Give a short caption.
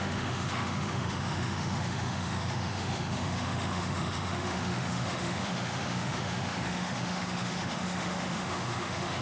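Large engine idling steadily at an even, unchanging pitch.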